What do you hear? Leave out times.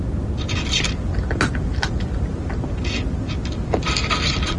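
A cat crunching dry kibble.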